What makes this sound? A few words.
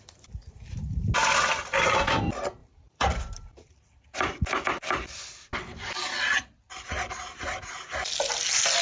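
frying food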